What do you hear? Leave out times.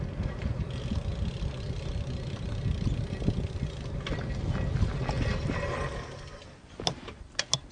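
Wind rumbling on the microphone of a camera on a moving bicycle.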